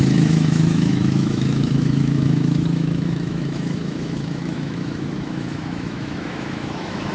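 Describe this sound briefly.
Motor vehicles passing along the street.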